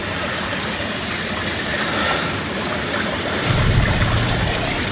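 Steady rushing noise with no distinct events; about three and a half seconds in, a low rumble joins it.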